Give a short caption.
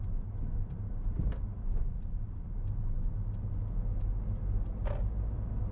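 A car driving on a city road, with a steady low rumble of tyres and engine.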